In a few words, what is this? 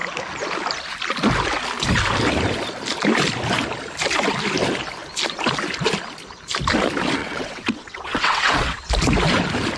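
kayak paddle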